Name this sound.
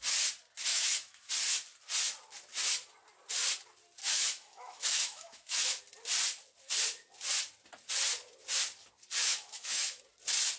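scraping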